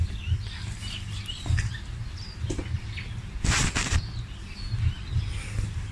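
Small birds chirping faintly outside, with a low rumble underneath and a short, loud noise a little past halfway through.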